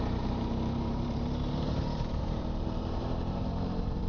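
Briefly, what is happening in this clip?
Honda Hornet motorcycle's single-cylinder engine running at road speed, its note rising and falling slowly with the throttle.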